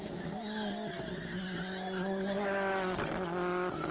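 Rally car engine running hard at high, steady revs as the car drives past, with a brief dip in the engine note about three seconds in.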